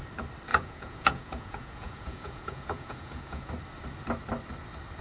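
Wooden spatula stirring diced onions in a nonstick frying pan, giving light, irregular taps and clicks of wood on the pan. The two sharpest knocks come close together about a second in.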